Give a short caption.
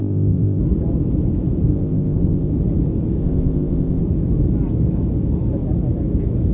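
Steady low rumble of a jet airliner's cabin in flight, heard from a window seat, with faint voices under it.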